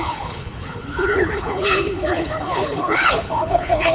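Several people talking and calling out, children's voices among them, over a steady low rumble.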